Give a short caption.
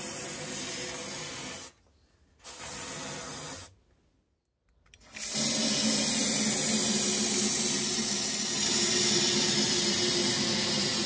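Aerosol can of cavity wax spraying through a thin extension tube into a steel box section.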